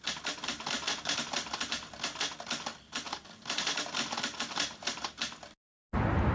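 Rapid, irregular clicking of keys, like a typewriter, several strikes a second, which stops about five and a half seconds in. After a brief dead silence, a steady rushing background noise begins.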